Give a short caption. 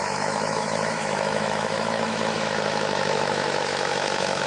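Mahindra Arjun Novo 605 tractor's four-cylinder diesel engine running steadily under load while pulling a tine cultivator through dry soil.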